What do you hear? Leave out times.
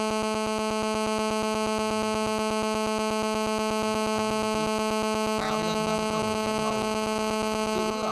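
Steady electrical hum made of several held tones, unchanging throughout.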